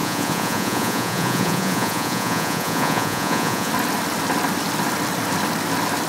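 Small salted fish frying in shallow oil in a wok, a steady sizzle. The fish are just starting to dry out and crisp before being turned.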